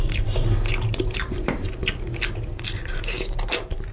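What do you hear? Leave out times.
Wet, squelching clicks of fingers mixing basmati rice into oily mutton curry gravy on a steel plate, with chewing.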